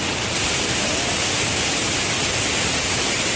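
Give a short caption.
Waterfall rushing.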